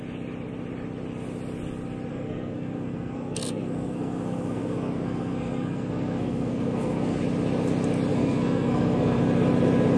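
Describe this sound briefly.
Freight train's diesel locomotive approaching, its engine's steady drone growing gradually louder throughout. A few short sharp clicks stand out.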